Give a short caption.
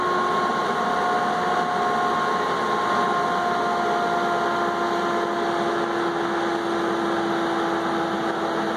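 Valmet 603S feller buncher's diesel engine running steadily.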